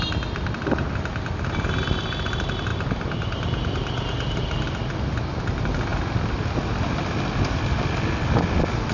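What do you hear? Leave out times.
Motorbike running along a city street, its engine and the road noise a steady drone throughout.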